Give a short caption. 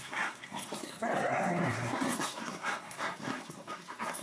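Two dogs playing, making short bursts of dog noises with a few yips and growls.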